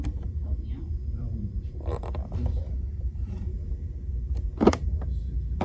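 Hard plastic blister pack of an oil filter cap wrench being handled, giving a few short crinkles and clicks, about two seconds in and twice near the end, over a low steady hum and faint background voices.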